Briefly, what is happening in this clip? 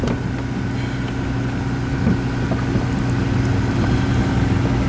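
Recirculating dog-bathing system running: a steady pump hum with water spraying from the hose through the dog's wet coat.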